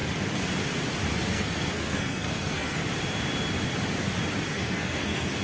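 Steady, even rushing of a flowing river.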